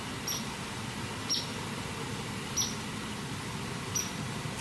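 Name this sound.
animal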